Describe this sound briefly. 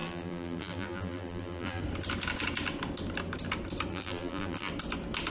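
Typing on a computer keyboard: irregular key clicks.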